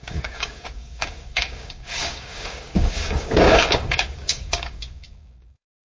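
Metal clicks and knocks of a socket and chrome extension being fitted onto a transmission drain plug, with one louder knock about three and a half seconds in.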